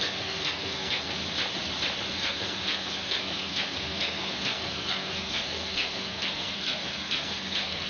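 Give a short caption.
MBO paper folding machine running, with a steady loud hiss and a fast, even rhythmic clatter as sheets are fed and folded, over a low steady hum.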